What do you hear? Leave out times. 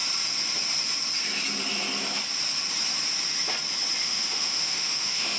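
Large vertical band saw running and cutting through a chunk of wood fed by hand: a steady hiss with a high steady tone over it.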